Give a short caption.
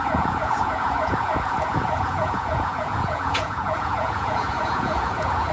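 An emergency-vehicle siren sounds continuously in a fast warbling yelp.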